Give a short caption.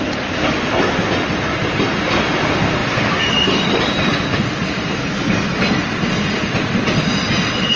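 Ichibata Electric Railway 3000 series electric train rolling slowly over points and rail joints, its wheels clattering, with short high-pitched flange squeals several times.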